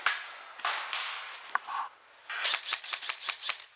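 Airsoft gunfire: a quick run of sharp clicks and cracks, thickest about two and a half seconds in, with rustling noise between the shots.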